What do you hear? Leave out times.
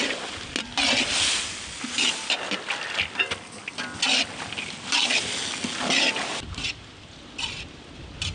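A flat spatula stirs raw peanuts, sliced onions and dried chillies frying in oil in a large iron wok, a rattling scrape with each stroke.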